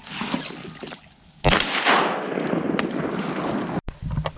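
A single 20-gauge shotgun shot about one and a half seconds in, its report dying away over about two seconds. A soft rustle comes before it.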